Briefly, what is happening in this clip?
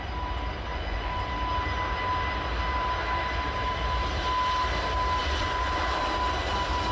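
Jet engines of a taxiing Airbus A320-family airliner.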